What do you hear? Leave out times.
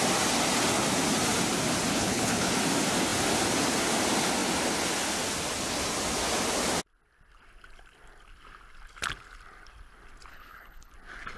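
Steady roar of breaking surf.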